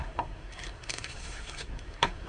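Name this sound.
snack wrapper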